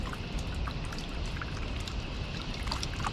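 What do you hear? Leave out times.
Water pouring and trickling over chopped beef heart as it is rinsed of clotted blood, with many small splashes and drips.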